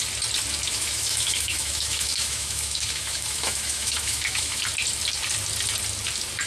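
Breaded chicken drumsticks deep-frying in a wok of hot oil: a steady sizzle with frequent sharp crackles and pops.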